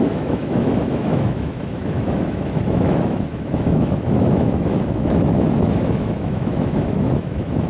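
Wind buffeting the microphone: a loud, low, unpitched noise that swells and fades in irregular gusts.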